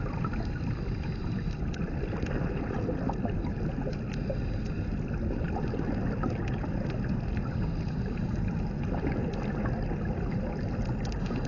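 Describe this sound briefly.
Steady underwater bubbling and gurgling water noise, recorded with the microphone under the sea.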